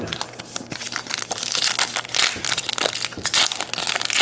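Foil wrapper of a Panini Contenders basketball card pack being torn open and crinkled by hand: a dense crackling that builds about a second in and is loudest in the second half.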